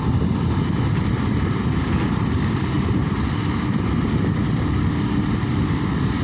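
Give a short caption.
Sany SY140 excavator's diesel engine running steadily under load as the machine digs and swings. A continuous low drone with no pauses.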